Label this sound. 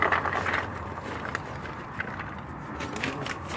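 boilies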